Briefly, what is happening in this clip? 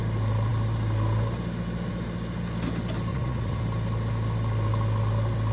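JCB backhoe loader's diesel engine idling with a steady low hum that dips briefly a few times.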